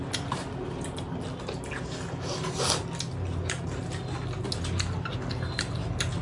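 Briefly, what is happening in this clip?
Close-up eating sounds: chewing, lip-smacks and small wet mouth clicks of people eating rice and meat with their hands, scattered throughout over a low steady hum.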